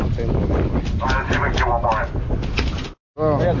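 Steady low rumble of a sportfishing boat's engine, with wind on the microphone and voices on deck. The sound drops out for a moment shortly after three seconds in.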